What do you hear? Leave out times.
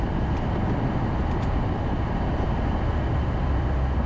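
Vehicle driving slowly through deep snow: a steady low rumble of engine and tyre noise, heard from inside the cabin.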